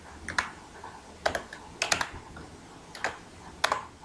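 Computer keyboard being typed on: irregular keystroke clicks, several of them in quick pairs.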